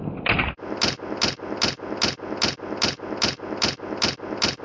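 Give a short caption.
Shots from an Arsenal SGL31-94, an AK-74-pattern 5.45x39 rifle: about twenty in all, a few spaced shots first.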